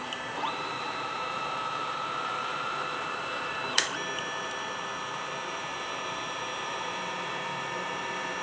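Stepper motors of an EcubMaker ToyDIY 3D printer/laser engraver whining as the axes drive the laser head to home and back to the center of the bed. A slightly rising whine starts about half a second in, a sharp click comes about three and a half seconds in, then a steady whine stops shortly before the end.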